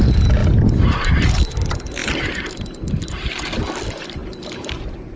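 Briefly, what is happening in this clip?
Wind buffeting the microphone.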